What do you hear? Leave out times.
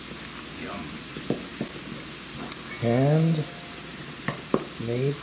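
A fork stirring egg into flour in a stainless steel mixing bowl while mixing spaetzle batter.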